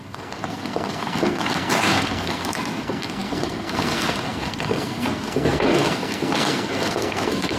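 Footsteps and shuffling of several people moving on a wooden stage floor, with a couple of louder knocks, one about two seconds in and one just before six seconds.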